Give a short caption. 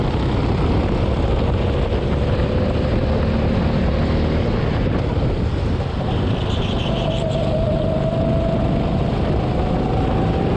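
Go-kart engine running under racing load, its pitch climbing slowly several times as the kart accelerates out of corners, under loud wind noise rushing over the microphone.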